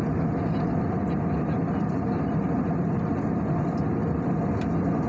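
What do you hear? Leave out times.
Steady cabin noise of an Airbus A320neo in cruise, heard inside the cabin: the constant rush of air over the fuselage mixed with the even drone of its CFM LEAP-1A engines, with a faint steady hum.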